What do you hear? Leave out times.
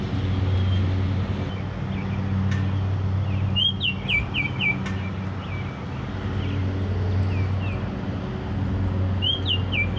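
Male Baltimore oriole singing.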